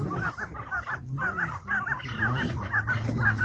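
Chukar partridges calling: a quick, continuous run of short, repeated clucking notes, several per second.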